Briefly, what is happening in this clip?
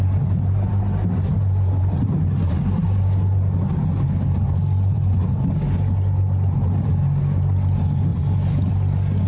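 Boat motor running steadily under way, a constant low drone.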